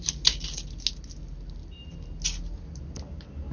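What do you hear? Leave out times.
Small metal parts of an old Boston pencil sharpener's crank being handled and set down: a run of sharp clicks and clinks.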